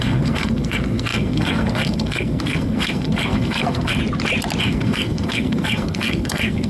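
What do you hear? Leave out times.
Fishing reel cranked fast during a fast-jig retrieve.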